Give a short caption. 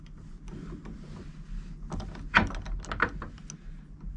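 Steel collet block being turned and reseated in a milling-machine vise: scattered metal clicks and knocks in short clusters.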